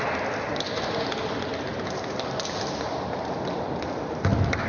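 Scattered sharp slaps of hands as a line of players high-five each other, over a steady din echoing in a large sports hall. A dull thud sounds near the end.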